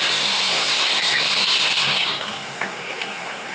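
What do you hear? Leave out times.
Garden hose spray nozzle spraying water into a plastic fly trap through its funnel, filling the jar with the bait solution.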